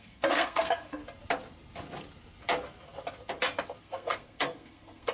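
Plastic engine cover being pushed back into place on a Briggs & Stratton 12 HP engine: a run of irregular sharp clicks and knocks of hard plastic against the engine, some with a brief ring.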